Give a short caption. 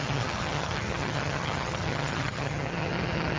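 Steady rushing of a muddy, rain-swollen stream pouring over a low concrete weir.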